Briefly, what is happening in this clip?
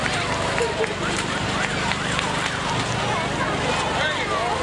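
Outdoor crowd of parade spectators talking and calling out over one another, with a steady low hum underneath.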